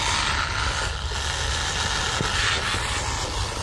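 Kyosho Sand Master 2.0 RC buggy driven hard through wet snow: its electric drivetrain running with a loud, chattery gearbox noise that swells and eases with the throttle. The owner is unsure whether that much gearbox chatter is normal.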